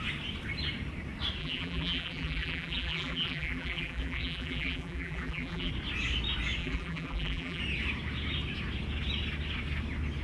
Sec., Shanxi Rd., Taitung City - Birdsong
Birdsong, Traffic Sound, The weather is very hot
Zoom H2n MS +XY
Taitung County, Taiwan, 9 September 2014, 10:10